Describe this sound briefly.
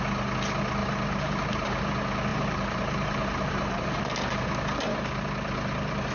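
Fire engine's diesel engine idling steadily, a low even hum. A few sharp knocks cut through it.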